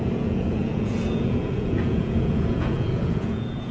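Steady low rumble and hum of a supermarket's background noise beside the chilled drinks shelves.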